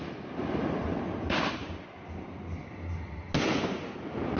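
Aerial firework shells bursting: three sharp bangs, about one and a half seconds in, about three and a half seconds in, and again a second later, each trailing off in a rolling echo.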